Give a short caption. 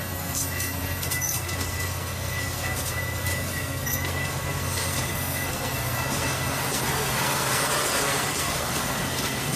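Metra bi-level stainless-steel commuter train rolling past the platform.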